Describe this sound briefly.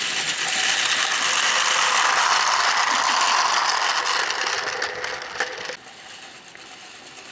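A 16mm-scale live-steam garden-railway locomotive running on 45mm track, a rapid clattering hiss of its steam exhaust and wheels on the rails.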